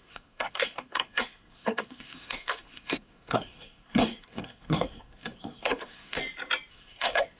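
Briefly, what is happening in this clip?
A few scattered clicks and clanks from handling the chainsaw mill's metal frame.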